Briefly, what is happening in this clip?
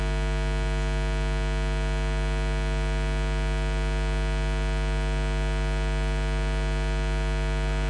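Steady electrical mains hum in the sound system, a low buzz with many evenly spaced overtones that never changes.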